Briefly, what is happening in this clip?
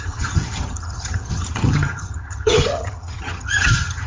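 A child biting and chewing a slice of pizza close to the microphone: soft wet mouth smacks and clicks.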